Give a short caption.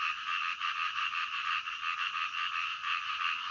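A dense chorus of many frogs calling together, steady and unbroken throughout.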